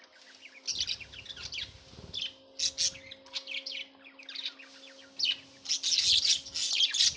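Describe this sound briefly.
Budgerigars chattering and warbling in quick, scratchy spells with short pauses between.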